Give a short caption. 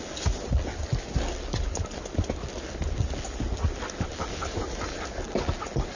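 Hoofbeats of a ridden horse walking along a trail.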